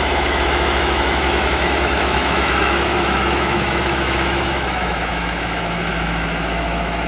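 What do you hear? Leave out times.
Farm tractor's diesel engine running under load as its front blade pushes sand.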